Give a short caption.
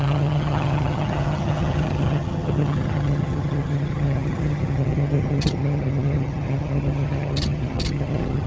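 Qiantang River tidal bore breaking as it sweeps upriver: a loud, continuous rushing noise of churning water, with a low hum underneath and a few faint clicks.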